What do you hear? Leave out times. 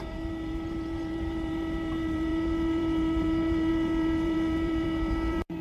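Hydraulic press running with a steady motor hum as the ram bears down.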